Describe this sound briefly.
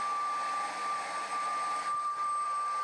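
HV3500 HVLP turbine paint sprayer running, a steady whine over air hiss, spraying Plasti Dip liquid wrap.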